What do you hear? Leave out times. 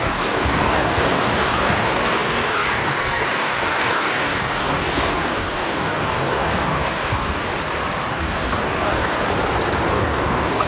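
Small sea waves washing in over barnacle-covered rocks and draining back between boulders, a continuous rushing and swirling of water that swells and eases, with a few light taps.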